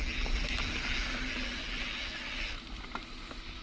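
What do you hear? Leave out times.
Mountain bike ridden along a dirt forest trail: tyres rolling over dirt and the bike rattling.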